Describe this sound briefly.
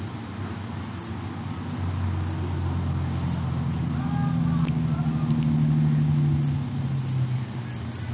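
Dark-eyed junco nestlings begging.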